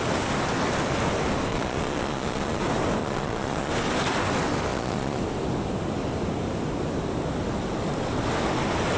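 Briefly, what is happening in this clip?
Ocean surf.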